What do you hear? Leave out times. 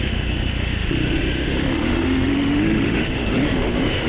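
Husqvarna FC350's four-stroke single-cylinder engine, ridden under load.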